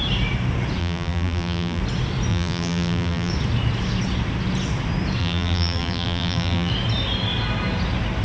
A groven in the Saxon Garden in Warsaw - chirping birds - starlings - crows - distant cars and trams - distant people talking
Recording made with Zoom H3-VR, converted to binaural sound
województwo mazowieckie, Polska, 11 May 2022, 17:35